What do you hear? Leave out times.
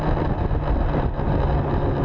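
A motorcycle engine heard onboard at track speed, over heavy wind rush.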